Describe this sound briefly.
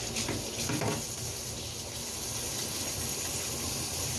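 Sharp clicks and knocks of kitchen scissors and handling in a stainless steel sink.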